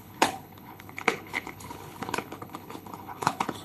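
Small cardboard product box being opened and handled by hand: scattered sharp taps, scrapes and crinkles of cardboard and packaging. The loudest come about half a second in and again just over a second in.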